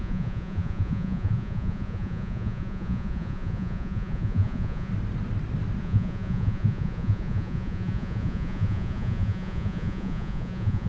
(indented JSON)
{
  "title": "Hermann-Schneider-Allee, Karlsruhe, Deutschland - cargo ship upstream - Frachter bergwärts",
  "date": "2011-11-02 15:00:00",
  "description": "A sunny afternoon near the river Rhine.\nEquipment: Tascam HD-P2; AKG SE 300B / CK91\nRecording: ORTF",
  "latitude": "49.00",
  "longitude": "8.29",
  "altitude": "106",
  "timezone": "Europe/Berlin"
}